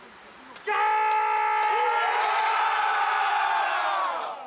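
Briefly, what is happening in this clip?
A football team in a huddle shouting together in one long held cry.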